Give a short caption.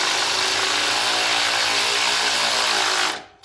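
A few light clicks.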